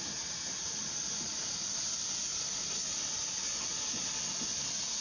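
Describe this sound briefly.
Pt47 steam locomotive rolling slowly past close by, with a loud, steady hiss of steam.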